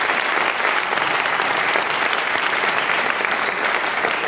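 Audience applauding: a dense, steady mass of hand claps.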